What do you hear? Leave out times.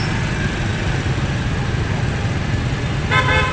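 Slow street traffic of motorbikes, scooters and cars.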